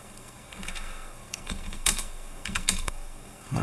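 Typing on a computer keyboard: a few short runs of keystrokes.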